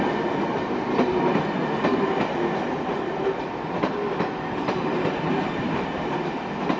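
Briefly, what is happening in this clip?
Locomotive-hauled passenger train running into the platform.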